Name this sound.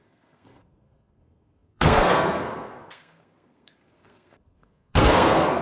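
toy gun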